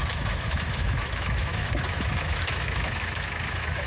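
Diesel tractor engine running steadily with a low rumble.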